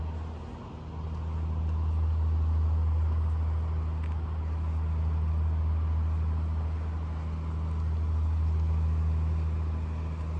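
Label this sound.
ambient rumble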